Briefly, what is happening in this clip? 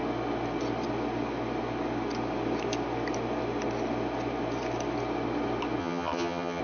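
Small metal clicks and taps of tiny lock pins and hand tools being handled while a pin-in-pin cylinder lock is disassembled, scattered one at a time.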